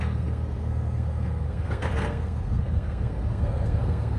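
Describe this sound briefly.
John Deere loader tractor's engine running steadily while working a pile of chicken litter.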